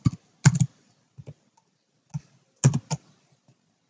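Computer keyboard keystrokes: a handful of separate key presses in small groups, with a pause between them, stopping a little after three seconds in.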